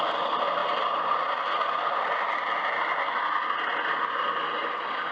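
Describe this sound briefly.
Old field recording of a steam-hauled train on the move behind ex-Rahway Valley 2-8-0 #15.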